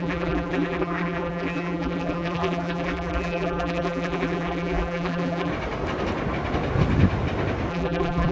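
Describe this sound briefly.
Head Wrightson vertical-boiler geared tank locomotive running slowly along the track, its wheels knocking now and then over rail joints and points, growing louder as it comes closer.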